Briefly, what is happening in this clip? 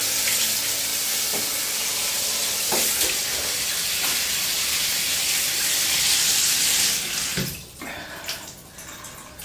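A handheld shower head sprays a steady stream of water over a person's head and hair in a bathtub.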